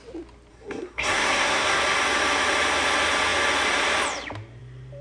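Stick vacuum cleaner switched on about a second in, running steadily with a high whine for about three seconds, then switched off, its whine falling as the motor winds down.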